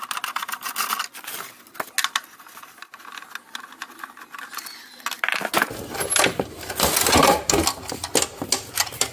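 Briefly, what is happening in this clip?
Irregular clicks, taps and clinks of small hard parts and tools being handled, during work on a cassette player.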